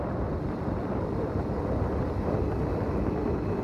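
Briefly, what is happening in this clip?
Wind rushing over the microphone while riding an 80cc bike, with its engine running steadily underneath.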